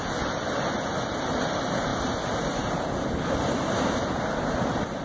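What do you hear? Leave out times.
Scrap APCP (ammonium perchlorate composite propellant) burning unconfined on the ground.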